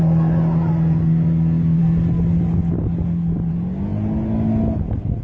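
Speedboat engine running at a steady pitch under water and wind noise, with a brief whoop near the start; about two-thirds through the engine note steps up, then breaks up and drops in level near the end.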